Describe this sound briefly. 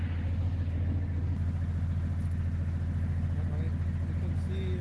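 Semi truck's diesel engine idling steadily, a deep even rumble.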